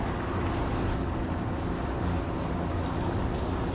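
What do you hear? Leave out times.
Tiller-steered outboard motor running steadily, pushing a small open boat along, with water rushing past the hull and wind buffeting the microphone.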